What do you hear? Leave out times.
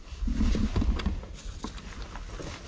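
Cats moving about on a wooden board right by the microphone: scattered paw knocks, scrapes and rustles.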